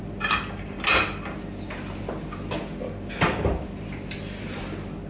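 A few short knocks and clatters of tartlet molds being handled as baked pastry shells are turned out onto a wire cooling rack, the loudest about a second in and another about three and a half seconds in.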